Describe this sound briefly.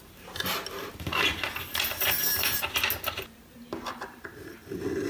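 Hand file scraping back and forth across a small metal part held in a bench vise, in several runs of quick strokes with short pauses between.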